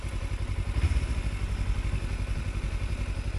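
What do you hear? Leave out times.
Kawasaki Versys X-300's parallel-twin engine on the move with wind rush.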